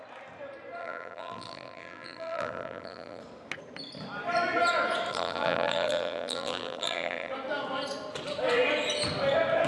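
Basketball game sound in a large gym: unintelligible voices of players and onlookers, with a basketball bouncing on the hardwood court and sharp impacts from about a third of the way in. The voices grow louder around the middle.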